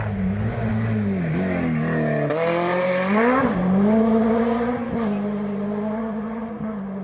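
Rally car engine on a gravel stage, revved hard as the car comes through: the engine note drops and climbs back twice, around one and a half and three and a half seconds in, then holds high, over the rush of tyres on loose gravel.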